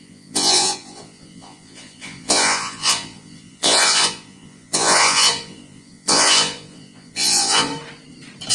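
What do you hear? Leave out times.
Metal spatula scraping and clanking against an aluminium wok in irregular strokes as stir-fried squash is scooped out of it.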